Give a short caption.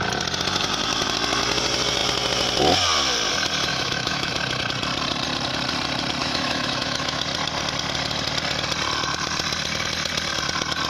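Husqvarna 480 CD two-stroke chainsaw.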